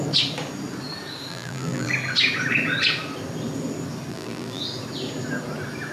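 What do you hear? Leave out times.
Several wild birds chirping and calling, short notes and quick whistled glides, over a steady low background hum.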